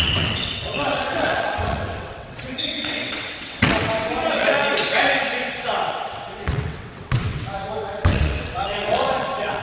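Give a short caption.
A basketball dribbled and bouncing on a hardwood gym floor, short sharp knocks throughout, mixed with players' voices calling out, echoing in a large hall.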